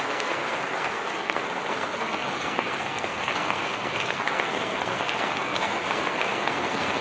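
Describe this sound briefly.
Large audience applauding, a dense, steady clapping that starts at once and holds for the whole time.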